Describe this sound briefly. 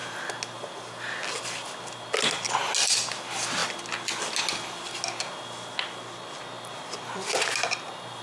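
Metal pry tools clinking and scraping against an electric scooter's hub-motor wheel rim as a tight tire bead is levered on by hand, with a few sharp irregular clicks and knocks.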